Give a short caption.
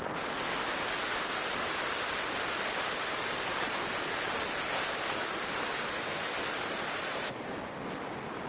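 Wind rushing over a microphone mounted on the outside of a moving car, mixed with tyre and road noise at highway speed.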